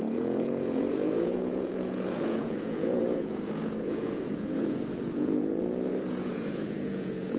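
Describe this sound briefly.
Yamaha Serow 225WE's single-cylinder four-stroke engine, heard from on board, rising in pitch as it revs up and dropping back again and again while the bike is ridden through a riding-skills course.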